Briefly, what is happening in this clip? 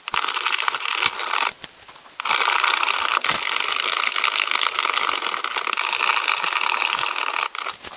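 Clicking, scraping and rustling of a wall receptacle and its wires being pushed back into a metal electrical box and fastened.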